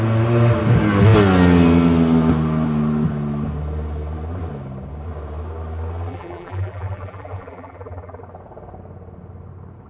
world superbikes 2004 ... superbikes superpole ... one point stereo mic to minidisk ...
Longfield, UK, 31 July, 16:00